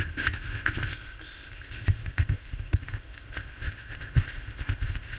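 Stationary snowmobile engine idling with a low, uneven rumble and scattered light knocks and clicks.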